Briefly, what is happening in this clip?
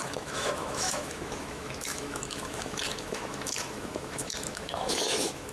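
Close-miked wet chewing and lip smacks of soft pig brain in red chili oil.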